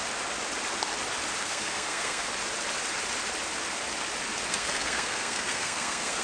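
Steady rushing and splashing of water jets spraying into a fish pond.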